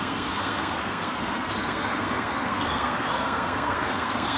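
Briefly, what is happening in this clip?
Outdoor birdsong: many small birds chirping and singing, over a steady background rush.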